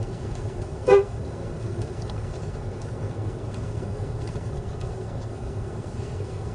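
Steady road and engine noise of a car driving, with one short car-horn toot about a second in.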